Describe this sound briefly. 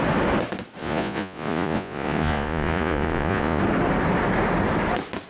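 Aerial fireworks display: shells bursting one after another in quick succession.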